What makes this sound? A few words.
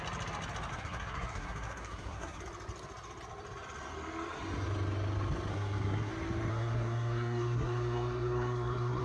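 outboard motor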